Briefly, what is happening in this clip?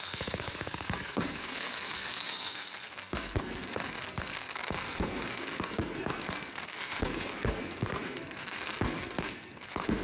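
A multi-shot firework cake firing from the ground. It starts as a dense, rapid barrage of launches and crackling bursts.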